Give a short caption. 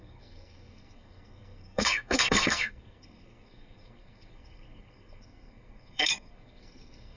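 Plates clinking as they are set down on a table: a handful of short, separate clinks.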